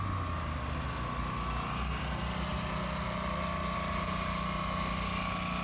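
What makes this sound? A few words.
engine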